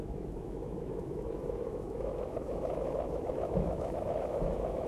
Whipping wind harps Kaunas, Lithuania
Recorded during the 'Environmental Sound Installation' workshop in Kaunas